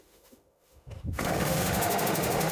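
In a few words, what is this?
outboard motor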